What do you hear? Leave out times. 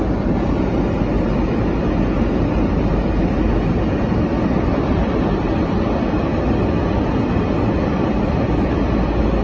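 Steady loud rumble of a car driving through a blizzard, heard from inside the car.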